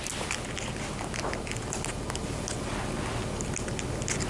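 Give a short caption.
Hair being combed and sectioned on a mannequin head: soft rustling with scattered small, sharp clicks of comb and clips, a few of them louder than the rest.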